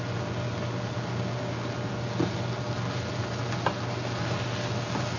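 Squash and string beans sizzling as they sauté in a frying pan, with a few clicks of a wooden spatula against the pan as the vegetables are stirred.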